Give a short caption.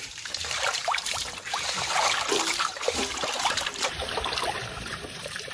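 Water splashing and sloshing in a metal basin as cut fish pieces and whole fish are rinsed and rubbed clean by hand, with many small knocks of the pieces against the basin.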